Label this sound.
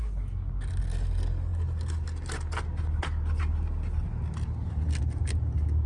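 isolator switch box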